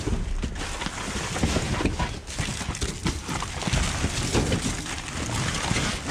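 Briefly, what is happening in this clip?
Plastic trash bags and cardboard boxes rustling and crinkling as gloved hands shove them aside, with scattered knocks.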